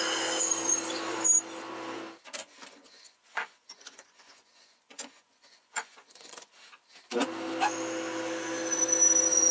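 Atlas metal lathe running with a steady motor hum and a high whine as a twist drill cuts a bronze tube. The motor stops about two seconds in, and a few light clicks and knocks follow as the drill is swapped for a reamer in the tailstock chuck. The lathe starts up again about seven seconds in.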